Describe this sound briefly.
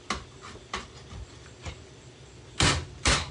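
Hammer blows on a handheld vacuum cleaner being broken apart.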